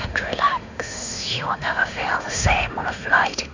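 ASMR-style whispering close to the microphone, breathy and hissy, broken by a few short sharp clicks.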